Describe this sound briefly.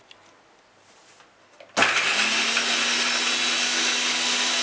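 Bajaj food processor's motor chopping onion, ginger, garlic and green chillies.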